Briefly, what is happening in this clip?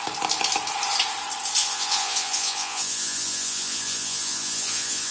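Water running steadily in a shower, a constant hiss.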